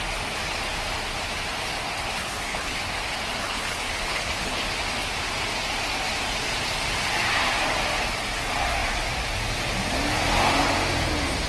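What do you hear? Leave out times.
Steady rain falling on a garden pond and the plants around it, mixed with the splash of the pond's bubbler.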